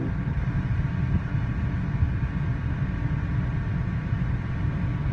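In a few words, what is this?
ship horn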